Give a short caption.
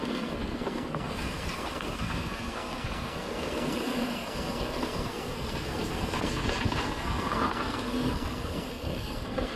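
Pivot Trail 429 mountain bike riding a rocky dirt singletrack: wind buffeting the handlebar camera's microphone over the rumble of tyres on dirt and rock, with a few sharp knocks as the bike hits rocks.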